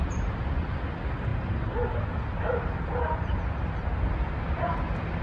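A dog barking in short, scattered calls over a steady low rumble.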